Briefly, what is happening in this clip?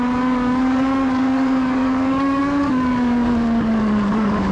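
Legend car's Yamaha motorcycle engine, heard from inside the cockpit while racing laps on a dirt oval.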